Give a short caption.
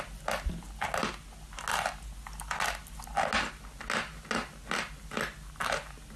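Close-up crunching and chewing of a block of white chalk.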